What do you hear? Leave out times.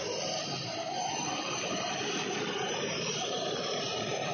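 Small electric RC crawler motors and gear trains whining steadily as the scale off-road trucks drive.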